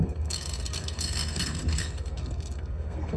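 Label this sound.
clinking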